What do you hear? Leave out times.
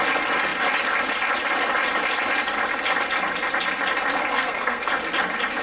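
An audience applauding steadily, many hands clapping at once.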